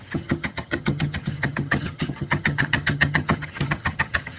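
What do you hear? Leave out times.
Felting needle stabbing again and again through wool into a foam felting pad.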